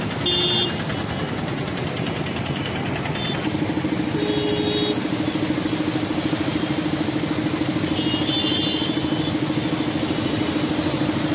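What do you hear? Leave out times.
Traffic on a waterlogged road: auto-rickshaw and motorcycle engines running and tyres wading through floodwater.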